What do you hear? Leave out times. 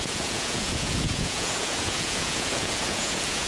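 Heavy rain pouring steadily, with a few low rumbles now and then.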